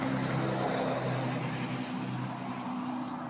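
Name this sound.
vehicle engine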